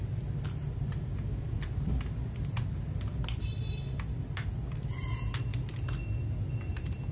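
Irregular sharp clicks and clacks from a hot-swap mechanical keyboard as its keys and switches are handled and pulled, over a steady low hum.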